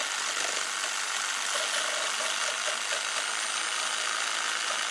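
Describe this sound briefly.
Electric jigsaw running steadily, its blade cutting into the slot of a wooden saw handle to widen it.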